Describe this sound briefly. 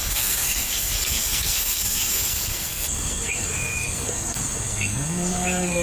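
Chicken sizzling on a charcoal grill with scattered crackles.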